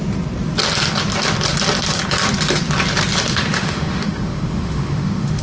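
Plastic bag of shredded mozzarella crinkling as it is shaken out over a frying pan, a dense crackle lasting about three and a half seconds, over a steady low hum.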